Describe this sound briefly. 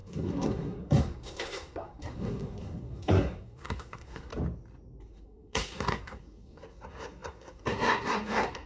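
A large kitchen knife cutting raw chicken breast on a glass chopping board.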